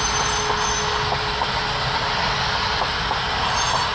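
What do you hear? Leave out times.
HO scale model train rolling along layout track: a steady running noise with irregular clicks of wheels over rail joints and a few brief, high squeals.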